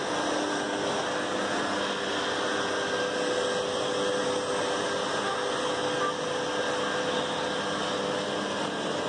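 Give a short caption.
Husqvarna backpack leaf blower's engine running steadily at an even speed, with the rush of air from its tube as it blows grit and dust out of a road pothole to clean it before patching.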